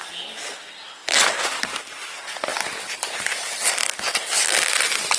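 A sudden thump about a second in, then irregular rustling and crackling with scattered sharp clicks, which stops abruptly near the end.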